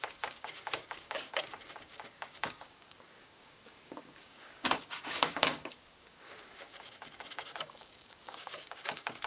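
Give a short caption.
Cotton bud scrubbing at the carbon-fouled contacts inside an opened Sunbeam hand mixer, many short scratchy rubbing strokes, cleaning off carbon left by sparking.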